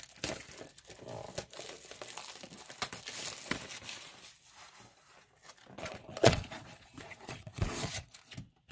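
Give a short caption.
Foil wrappers of 2019 Topps Chrome Update baseball card packs crinkling and tearing as the packs are handled and opened, in irregular bursts with short pauses.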